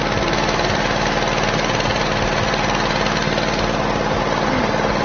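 A small engine running steadily at idle, a continuous even hum.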